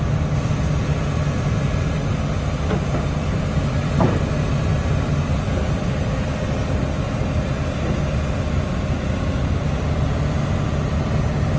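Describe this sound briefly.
Komatsu PC360NLC-10 excavator's six-cylinder diesel engine running steadily while the boom, arm and bucket are worked, with a pump whine that shifts in pitch and a few sharp knocks.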